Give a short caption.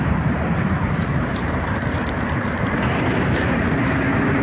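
Road traffic on a main road: a steady run of engine and tyre noise.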